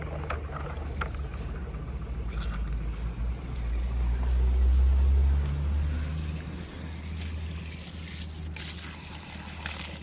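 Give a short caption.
Water pouring and splashing out of a clear plastic container onto grass, with the splashing swelling and easing off in stretches.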